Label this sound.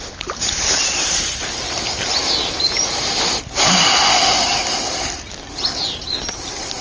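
fishing net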